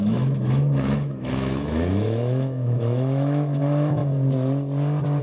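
Mustang drift car's V6 engine revving hard as the car slides across dirt. The pitch dips, climbs again about two seconds in, and holds high before the revs fall away near the end.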